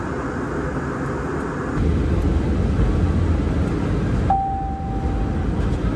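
Airbus A320 cabin noise on descent: steady rumble of engines and airflow heard by the window, heavier and deeper after about two seconds. Near the end a single steady tone sounds for about a second.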